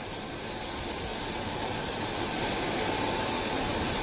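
Sliced onion frying in oil in a sauté pan, a steady sizzling hiss.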